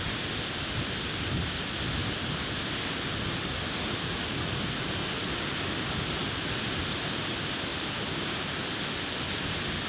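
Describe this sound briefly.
Steady hiss of flowing river water, with low rumbling bumps on the microphone a few times.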